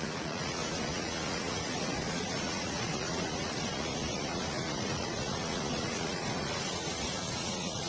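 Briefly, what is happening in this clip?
Fast-flowing muddy floodwater rushing in a swollen river, a loud steady noise, with wind buffeting the microphone.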